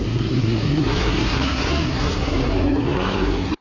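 KTM 690 SMC R's single-cylinder engine running loudly inside a road tunnel, stopping abruptly just before the end.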